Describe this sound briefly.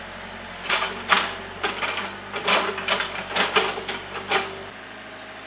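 Hyundai 55W wheeled excavator's diesel engine running steadily while its steel bucket digs into rocky soil and rubble, with repeated bursts of clanking and scraping.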